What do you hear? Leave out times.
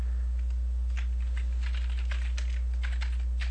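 Computer keyboard typing: short clusters of key clicks, some quick runs and single presses. A steady low hum runs underneath.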